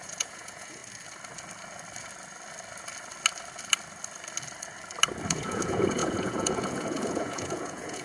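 Underwater sound on a scuba dive: scattered sharp reef clicks, then from about halfway through a diver's regulator exhaust releasing a long rush of exhaled bubbles.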